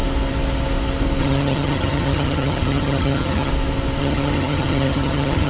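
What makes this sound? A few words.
ferry engine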